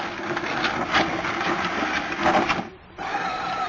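Small electric motor of a Chicco Ducati children's ride-on motorcycle whining steadily as it drives, with light clicks and rattles of the plastic toy. The sound breaks off briefly about three seconds in, then a higher, steady whine carries on.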